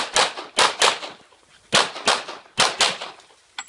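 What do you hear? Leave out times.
Handgun shots fired in rapid pairs and threes, dozens in all, with short breaks between strings as the shooter moves between positions on a practical pistol stage. Each shot is a sharp crack with a brief echo.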